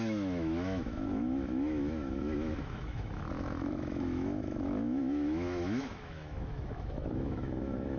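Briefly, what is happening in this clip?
Enduro motorcycle engine revving up and rolling off again and again as it is ridden hard along a dirt race track, heard close from a camera mounted on the bike.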